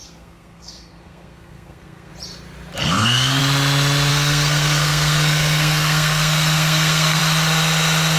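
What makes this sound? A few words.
electric sander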